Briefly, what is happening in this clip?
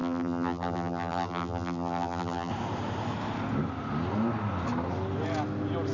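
Track-day cars lapping a racing circuit, heard from the spectator stands.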